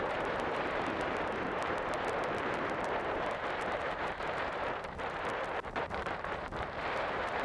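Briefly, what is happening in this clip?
Steady rushing rumble of a car ferry under way, heard from its open car deck.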